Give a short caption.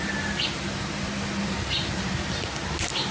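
Light knocks and clicks from a pen, a notebook and a phone being handled on a plastic tabletop.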